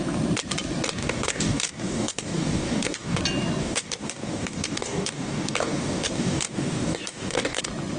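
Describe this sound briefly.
Popcorn kernels popping in a hot metal pan.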